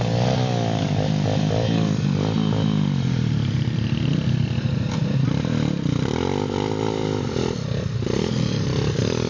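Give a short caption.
Small pit bike engine revving up and down over and over as the bike is ridden through loose sand.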